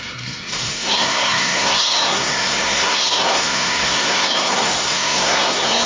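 Airbrush spraying paint: a steady hiss of air starts about a second in and swells brighter about five times. It cuts off abruptly just before the end.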